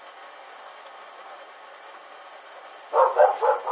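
A dog barking four times in quick succession near the end, over a steady faint hiss.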